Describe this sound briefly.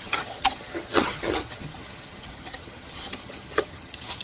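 Scattered light clicks, knocks and brief scrapes as a car heater blower motor with its plastic squirrel-cage fan is worked loose and pulled out of its housing.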